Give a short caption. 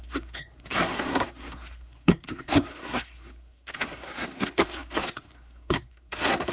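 Thick frost being scraped off the walls of a freezer with a scraper, in irregular strokes.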